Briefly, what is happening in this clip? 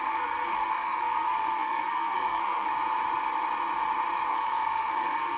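Locomotive engine running with a steady, even drone.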